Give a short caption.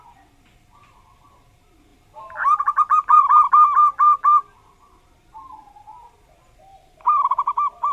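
Zebra dove (perkutut) cooing.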